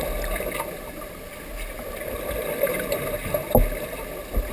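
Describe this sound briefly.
Muffled underwater sound picked up through a camera's waterproof housing: a steady low drone with faint steady tones above it, broken by occasional dull knocks.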